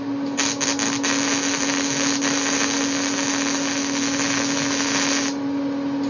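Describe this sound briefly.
Electric arc welding on steel.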